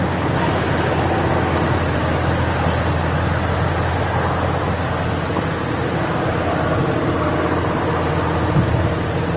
O'Briensbridge, Co. Clare, Ireland - WLD 2015: in the car park, about to start the soundwalk
waiting in a small outdoor car park. On one side, the river Shannon, on the other side houses and a private tennis court. Tractors passing over the nearby bridge in O'Brien's Bridge.
18 July 2015